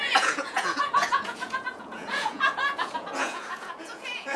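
A small group of people laughing and chuckling, mixed with indistinct talk.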